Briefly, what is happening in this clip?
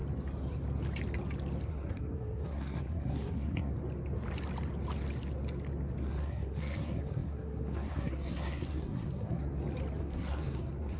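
Steady low engine drone, like a boat motor running on the river, with faint irregular ticks over it.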